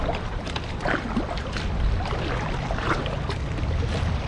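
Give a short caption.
Wind buffeting the microphone over water lapping and splashing around a small sailing boat, with occasional short slaps and knocks.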